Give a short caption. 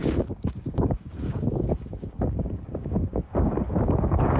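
Boots crunching over a shingle beach, pebbles clicking and shifting underfoot.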